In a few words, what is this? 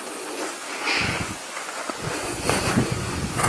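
footsteps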